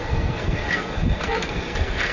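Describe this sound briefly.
Riding noise from a bike on the move.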